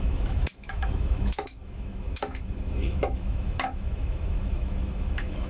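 A steady low machinery hum, with a few sharp metallic clicks and taps as steel wire rope and tools are handled against a metal stool.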